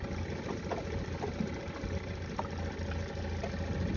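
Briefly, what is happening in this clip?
A small fishing boat's motor runs steadily with a low drone, over a steady rush of noise.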